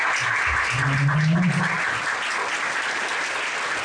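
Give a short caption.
Audience applauding steadily.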